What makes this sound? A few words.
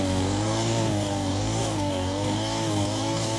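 string trimmer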